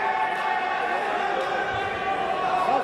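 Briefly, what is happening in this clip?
Overlapping voices of spectators and coaches talking and shouting in a large gymnasium hall around a jiu-jitsu match.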